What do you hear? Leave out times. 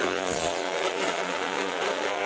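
Motorcycle engine running at steady high revs inside the wooden drum of a well-of-death ride.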